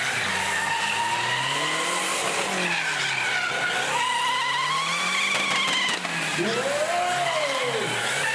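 A Chevrolet Chevette's engine revving up and down over a continuous, wavering tyre squeal as the car slides through donuts with its rear tyres smoking.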